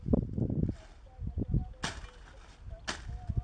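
Voices talking, with two sharp knocks about one and a half and two and a half seconds in.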